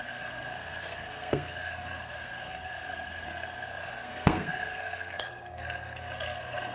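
Two sharp knocks of hard objects, one about a second in and a louder one about four seconds in, over a steady hum of several tones.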